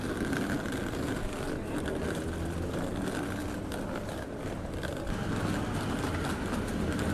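Street traffic: motor vehicles running past with steady engine and tyre noise.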